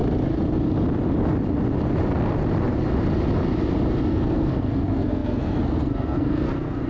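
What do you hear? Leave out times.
Kawasaki KLR650's single-cylinder four-stroke engine running under steady throttle.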